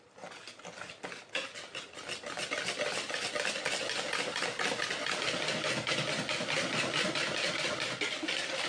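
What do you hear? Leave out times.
Wire balloon whisk beating thick pancake batter by hand in a plastic bowl.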